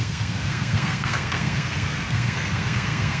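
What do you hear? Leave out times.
Low, steady rumble of a large church's room noise.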